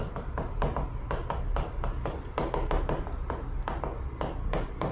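Chalk writing on a chalkboard: an irregular run of short taps and clicks as each stroke of handwritten Korean letters hits the board.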